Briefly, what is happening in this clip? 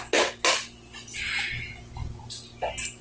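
A fork clicking and scraping against a clear plastic container of noodles as they are stirred and eaten.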